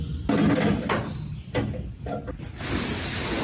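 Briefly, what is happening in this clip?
Plastic tarp crackling and rustling in several quick pulls as it is stripped off a car body.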